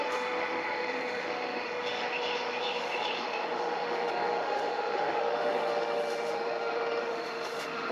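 Helicopter flying past at a distance, a steady engine-and-rotor drone that swells slightly midway.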